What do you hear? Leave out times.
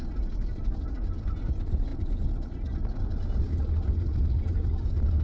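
Steady low rumble of road and engine noise heard inside a Kia Carens cruising on the road.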